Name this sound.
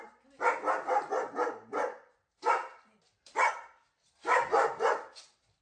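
dog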